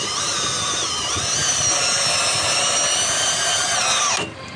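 Cordless drill running steadily for about four seconds, driving a bolt down through a truck rack's mounting foot into its bed-rail clamp; its whine dips slightly as the load changes. It stops near the end with one sharp knock.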